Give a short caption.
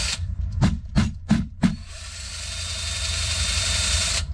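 Electric drill spinning a paddle mixer through thick monster mud in a plastic bucket.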